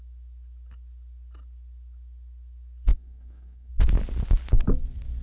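Automatic record changer cycling on a 45 rpm single: a low steady hum, one sharp click about three seconds in, then from about four seconds a run of loud clunks and thumps as the changer's mechanism sets the tonearm down onto the record.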